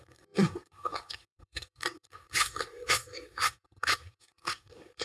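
Close-up mouth sounds of eating soft fried tofu in sauce: a string of short, wet chewing smacks and lip clicks at an uneven pace, the loudest about half a second in.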